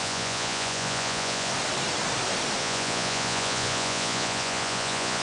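Steady rushing of a mountain stream, an even noise that neither rises nor falls.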